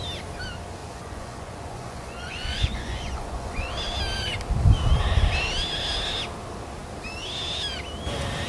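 An owl calling repeatedly: about six shrill calls, each rising in pitch and then holding, most under a second long.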